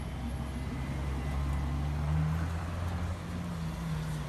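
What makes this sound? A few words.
car engine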